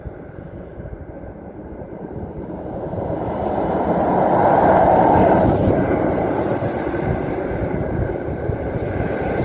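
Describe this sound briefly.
A vehicle passing.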